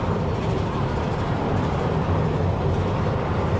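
Big Thunder Mountain Railroad coaster train running along its track through a rock tunnel. A steady, loud rattle and rumble of the cars is heard from the rider's seat.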